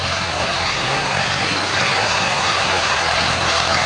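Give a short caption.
Fiat 480 tractor's three-cylinder diesel engine running while towing a loaded trolley, growing louder as it comes closer. The engine speed shifts up and down as it manoeuvres.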